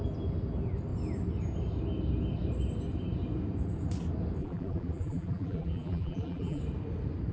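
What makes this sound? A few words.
outdoor ambience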